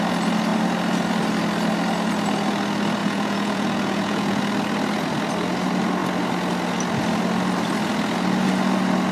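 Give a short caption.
L&T Case backhoe loader's diesel engine running steadily while the backhoe arm digs, its note dipping and rising slightly now and then.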